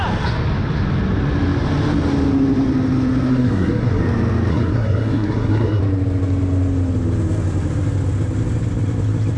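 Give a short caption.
Old two-stroke snowmobile engines running on a snow-packed trail, the pitch rising and falling with the throttle.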